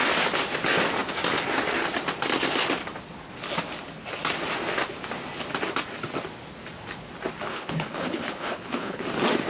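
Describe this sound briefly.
Shiny nylon snowmobile suit rustling, swishing and crinkling as it is put on and moved in, with many small crackles.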